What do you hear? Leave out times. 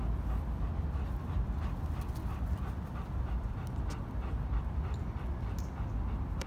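Dogo Argentino panting, with a few sharp clicks scattered through.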